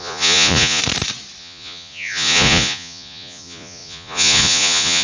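Stick arc welding on an iron gate frame: three short bursts of sharp crackling, each under a second, about two seconds apart, as tack welds are laid.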